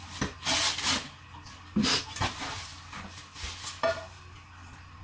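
Granite-coated cookware being handled and lifted out of its cardboard box: a few sharp knocks of pan and handle against each other and the box, with scraping and rustling of the packaging.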